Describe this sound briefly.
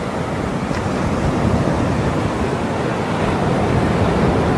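Ocean surf breaking and washing up a sandy beach.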